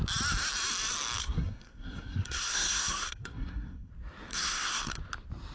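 Fishing reel whirring and ratcheting in four bursts of about a second each while a hooked fish is fought.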